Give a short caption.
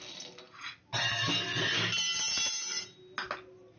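Raw peanuts rattling and clinking in a metal pan as they are dry-roasted and stirred with a spatula.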